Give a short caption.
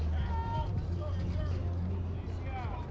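Several high voices calling out and cheering over each other, with crowd babble, at a softball game.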